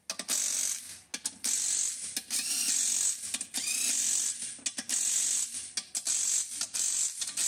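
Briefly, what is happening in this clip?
Low-torque impact wrench running the transmission pump bolts down, a dozen or so short bursts of rapid hammering, several opening with a rising motor whine.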